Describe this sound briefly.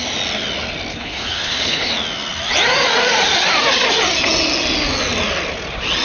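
Traxxas X-Maxx 8S RC monster truck's electric motor and geared drivetrain whining up in pitch as it accelerates.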